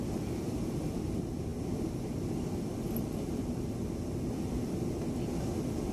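Steady cabin noise inside a Boeing 737-500 on the ground: its jet engines are running at low power, heard as an even low rumble with a faint steady hum.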